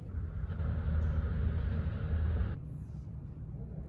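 Low, steady rumble of airport terminal background noise with a hiss on top that cuts off abruptly a little before three seconds in.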